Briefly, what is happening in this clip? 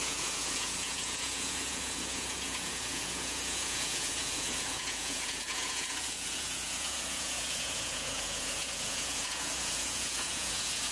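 Small petrol-engine rice thresher running, a loud dense whirring hiss over a low engine hum.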